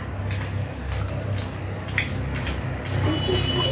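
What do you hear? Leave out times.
Eating rice and curry by hand from metal plates: small scattered clinks and scrapes of fingers and food against the plates.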